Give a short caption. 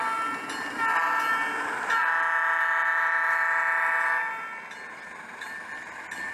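Sound-equipped HO scale model diesel switcher locomotive sounding its horn.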